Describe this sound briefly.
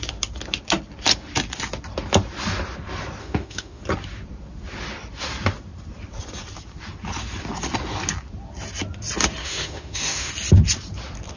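Close-up desk work with paper and stationery: irregular rustling, tearing and small clicks and taps.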